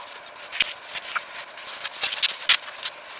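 Swimsuits being folded and handled by hand: faint rustling with a few sharp clicks and taps, the loudest about two and a half seconds in.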